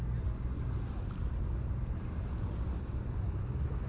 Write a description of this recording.
evening sea and traffic aurality, project "silent spaces"